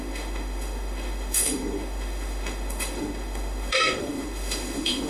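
A fork clinking and scraping against a plate of spaghetti a few times. The sharpest clink is about three and a half seconds in.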